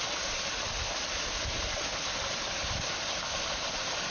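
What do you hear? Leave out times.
Water pouring from a pipe onto the paddles of a small homemade water wheel, splashing and rushing steadily as the wheel spins.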